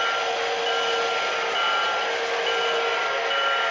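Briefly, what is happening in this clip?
O-gauge model trains running on three-rail track: a steady mechanical hum of motors and wheels, with a repeating ringing tone at a few fixed pitches, like a locomotive sound system's bell.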